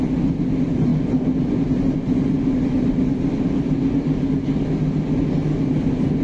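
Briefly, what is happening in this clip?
Moscow Metro 81-765/766/767 'Moskva-2019' train heard from inside the car, running steadily between stations: a loud, even rumble of wheels on rail with a steady low drone.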